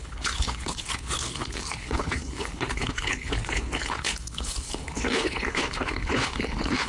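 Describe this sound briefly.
A person chewing food close to the microphone: a continuous run of short mouth clicks and smacks.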